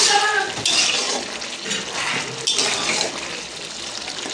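A metal spatula stirs and scrapes through thick potato curry in a black wok, knocking against the pan now and then.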